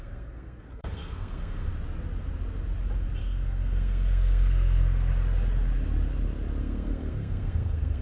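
Street traffic: a motor vehicle's engine rumbling close by, jumping up suddenly about half a second in, swelling to its loudest about halfway and easing a little near the end.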